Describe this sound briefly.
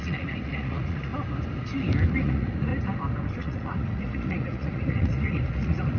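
Steady road and engine rumble of a car at freeway speed, heard from inside the cabin.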